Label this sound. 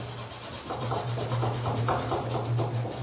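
paintbrush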